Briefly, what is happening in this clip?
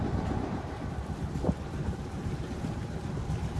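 A boat's engine running steadily, with water noise throughout.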